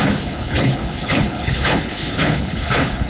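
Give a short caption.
BR Standard Class 5 steam locomotive 73082 Camelot getting away with a train.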